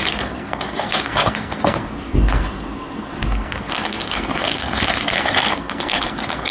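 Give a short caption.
Paper wrapping crinkling and rustling in quick, irregular crackles as it is unfolded by hand, with a thin clear plastic sleeve crinkling in the later part.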